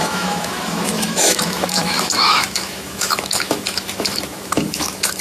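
Close-miked chewing and biting of food, with many sharp wet mouth clicks and crunches. A louder crunch comes about a second in.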